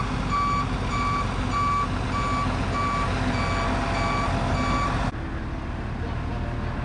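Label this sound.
reversing beeper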